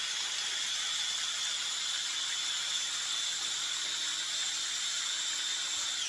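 Electric mini food chopper running steadily with a high motor whine, grinding roasted peanuts into a chili-garlic seafood dipping sauce. Near the end the motor winds down with a falling pitch, then starts again for a short pulse.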